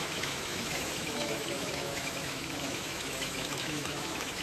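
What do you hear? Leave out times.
LEGO Great Ball Contraption modules running: many small plastic balls rattling and clattering in a steady patter through the stair-step lift and tower, with people talking in the background.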